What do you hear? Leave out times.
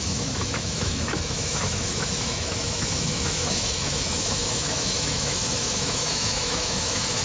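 Miniature steam locomotive hissing steam, steady for the first part.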